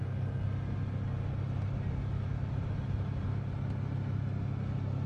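Side-by-side utility vehicle's engine running in a steady low drone as it drives along a gravel path, with tyre and road noise, heard from the seat.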